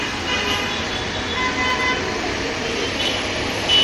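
Steady background road traffic noise, with a faint, brief vehicle horn toot near the middle.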